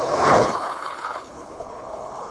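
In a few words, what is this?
longboard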